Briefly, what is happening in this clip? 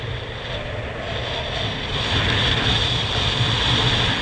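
Airflow rushing over the camera microphone during paraglider flight.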